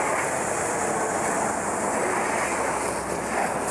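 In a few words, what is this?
pressure washer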